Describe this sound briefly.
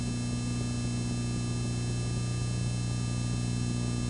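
Steady electrical hum with a stack of overtones over faint hiss, unchanging throughout, with no other sound.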